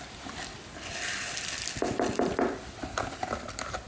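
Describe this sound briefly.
A ridged plastic container handled and tipped, glitter and small sprinkles pouring and pattering into a glass bowl.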